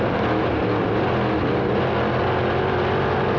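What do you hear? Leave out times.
Open-wheel dirt-track race car engine at racing speed, heard from on board.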